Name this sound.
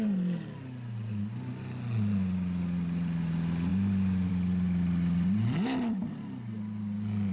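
car engine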